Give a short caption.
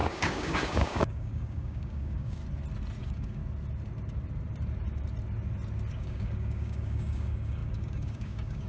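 Running noise of a train heard from inside a passenger car: a loud, broad rattle with a few sharp rail clicks.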